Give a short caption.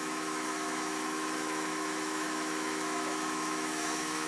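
Belt grinder running steadily, its motor giving a constant hum with several fixed tones.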